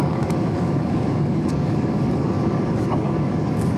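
Boeing 777-300ER cabin noise on approach: steady jet engine and airflow noise from the GE90-115B engine beside the window seat, with a faint steady whine.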